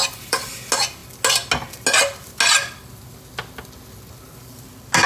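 A kitchen utensil scraping and tapping against a frying pan as vegetables are put onto an omelet. There is a quick run of sharp clicks over the first three seconds, then a short clatter near the end.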